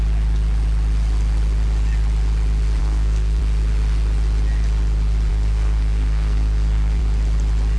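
Groundnut (peanut) thresher running steadily while being fed groundnut plants: a loud, unbroken low mechanical drone of the machine at work.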